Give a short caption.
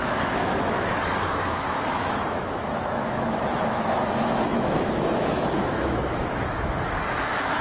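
Motorway traffic noise: a continuous stream of lorries and cars passing, tyre and engine noise swelling and easing as vehicles go by.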